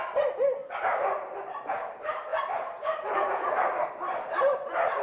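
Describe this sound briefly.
Many dogs barking, yelping and whining at once in a continuous clamour: flood-stranded dogs crying out in distress for help.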